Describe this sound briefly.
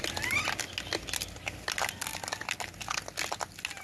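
Troop of rhesus macaques foraging and feeding on gravelly ground: many short crunching and rustling clicks, with a few short, high, arching squeaks from the monkeys.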